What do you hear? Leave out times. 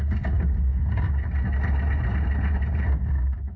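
Quarter midget race cars' single-cylinder Briggs & Stratton Animal engines running hard on track, a steady, loud engine drone with a heavy low rumble.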